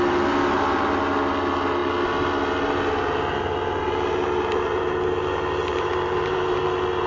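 Paramotor engine and propeller running steadily at high power as the powered paraglider flies past and climbs away, its pitch held level and the sound slowly growing fainter.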